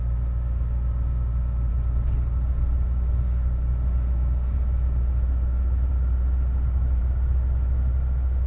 Madgaon, road, Colva beach to Madgaon railway station
India, Goa, Madgaon, Rickshaw